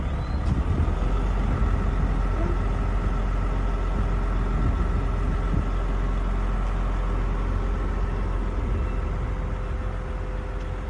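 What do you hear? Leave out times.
Truck engine running steadily, driving the hydraulics of a Fassi F660 knuckle-boom crane as its folded boom is raised, with a steady hydraulic whine over the low engine rumble.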